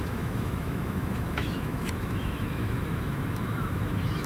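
Outdoor background noise: a steady low rumble, with a few faint clicks and a brief faint high chirp a little past halfway.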